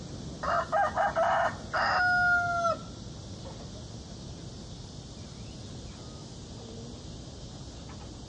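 A rooster crowing once, starting about a second in: a few short choppy notes followed by a long held note that tails off. A steady high insect chirring runs underneath.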